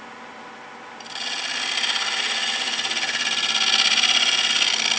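Turning gouge cutting a spinning wood blank on a lathe: a steady rasping hiss with a fast flutter that starts about a second in and grows louder near the end.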